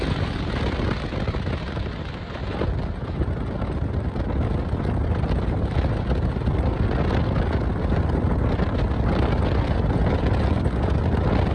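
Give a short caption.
Wind buffeting the microphone of a phone held out of a moving car's window, a loud, rough, low rumble mixed with the car's road noise.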